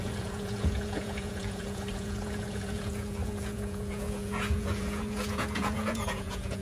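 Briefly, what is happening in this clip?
Garden hose running into a dog's water bowl.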